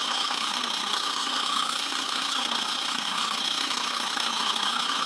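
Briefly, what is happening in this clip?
Homemade syringe-piston steam engine with a soda-can boiler and CD flywheel running fast: a steady, rapid mechanical rattle-buzz from the piston and crank.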